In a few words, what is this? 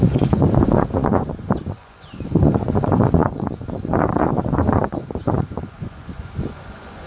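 wind noise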